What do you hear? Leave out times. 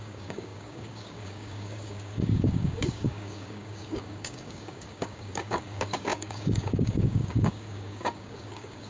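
Close-up eating sounds: two spells of chewing and slurping of instant noodles, with the metal fork and spoon clicking against the tray. A steady low hum runs underneath.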